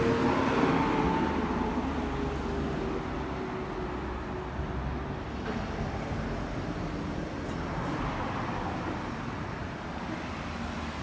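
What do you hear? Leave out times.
Street traffic.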